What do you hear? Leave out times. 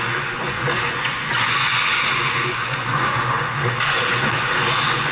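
Ice hockey play heard from behind the net: skates scraping and carving the ice in swells, with sticks and the puck clacking now and then, over a steady low arena hum.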